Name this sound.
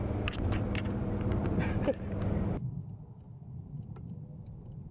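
car interior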